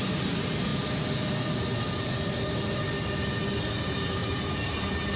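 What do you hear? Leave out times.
Metro train running: a loud, steady rumble with a steady whine over it.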